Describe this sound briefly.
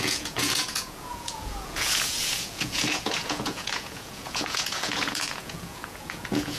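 Paper pattern sheet and carbon paper rustling and crinkling as they are pinned to fabric, with scattered light clicks and taps from the pins and handling.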